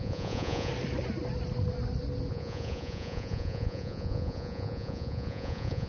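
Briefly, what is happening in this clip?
Small waves washing in over a pebble beach, swelling up several times, over a low wind rumble on the phone's microphone.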